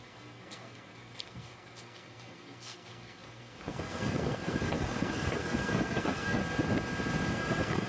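Yamaha 150 outboard motor running at speed on a boat under way, with water rushing and wind on the microphone. It cuts in loudly about three and a half seconds in, after a quieter stretch of low steady hum with a few clicks.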